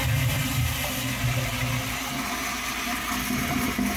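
Flushmate pressure-assist toilet flushing with a freshly installed, just-calibrated cartridge: a steady rush of water that cuts off suddenly near the end.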